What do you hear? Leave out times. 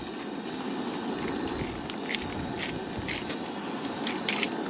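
Wind buffeting the microphone over a steady rushing noise while eggs fry in a pan on a camp stove.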